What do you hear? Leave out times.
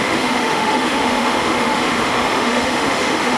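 Electric forge blower running steadily, pushing air into a freshly lit coal forge fire.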